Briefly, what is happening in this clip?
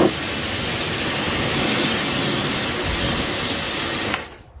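Pressure washer jet hissing as it rinses water over a car door panel. There are two bursts.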